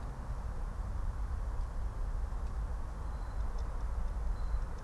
18:50 Berlin, Alt-Friedrichsfelde, Dreiecksee - train junction, pond ambience
Deutschland, 20 March 2022, ~20:00